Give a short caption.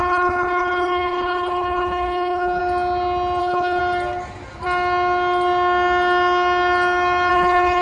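WAP-5 electric locomotive sounding its horn in long continuous blasts as it approaches at about 150 km/h.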